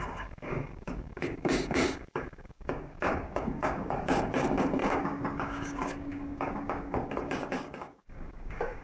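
Irregular tapping and handling sounds of food preparation by hand, with the sharpest knocks about one and a half seconds in.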